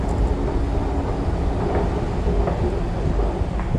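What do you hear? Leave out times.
Steady low rumble of a railway station, with an escalator running and the open platform's background noise, and a few faint ticks.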